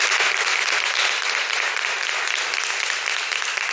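Audience applauding, many hands clapping, the clapping thinning out a little toward the end.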